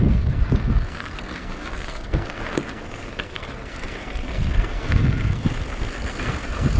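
Mountain bike's knobby tyres rolling and crunching over a gravel path, with gusts of wind rumbling on the microphone near the start and again about five and seven seconds in.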